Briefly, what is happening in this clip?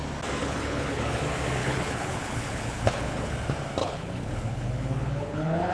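New-generation BMW MINI hatchbacks driving slowly past at low revs.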